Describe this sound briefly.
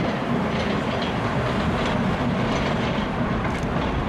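Passenger train running on the station tracks: a steady running noise with scattered clicks of wheels over rail joints.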